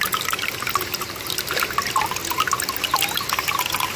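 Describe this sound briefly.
Water from a small fountain trickling and splashing over a rusty iron fitting, a steady stream of small bubbling, plinking sounds.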